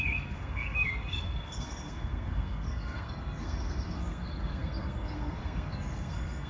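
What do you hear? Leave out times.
Small birds chirping in short spells a few times over a steady low outdoor rumble.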